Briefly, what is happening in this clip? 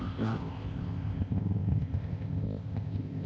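Two-stroke Beta enduro dirt bike engine being ridden hard, revving up and down repeatedly as the throttle opens and closes.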